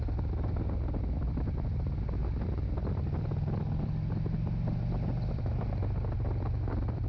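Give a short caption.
Heavy wind rushing over the microphone at road speed.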